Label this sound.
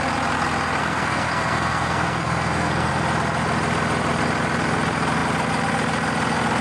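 diesel engine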